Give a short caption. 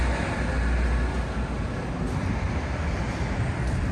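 City street traffic.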